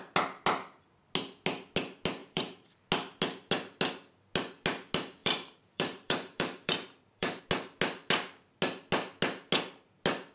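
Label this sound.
hammer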